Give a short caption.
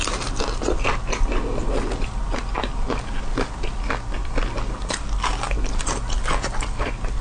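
Close-miked biting and chewing of whole shell-on prawns, the shells crunching in many quick, irregular crackly clicks.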